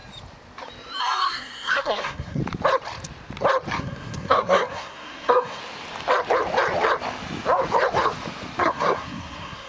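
German Shepherd giving a high, wavering whine, then barking about once a second, some barks coming in quick pairs.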